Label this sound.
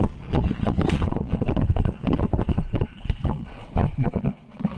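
footsteps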